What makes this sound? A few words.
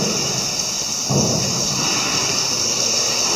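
boat ride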